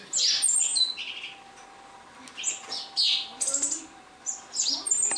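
Young Eurasian tree sparrow, not yet feeding itself, chirping in short runs of high, sharp, downward-sweeping chirps, with gaps between the runs.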